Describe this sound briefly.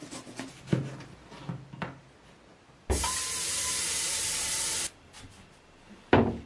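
Chef's knife chopping garlic on a wooden cutting board: a run of sharp chops.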